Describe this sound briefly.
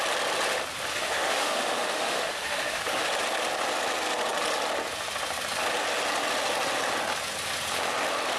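Home-made wood chipper running under load as a log is fed into it.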